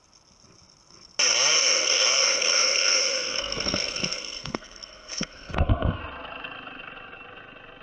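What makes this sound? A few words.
chainsaw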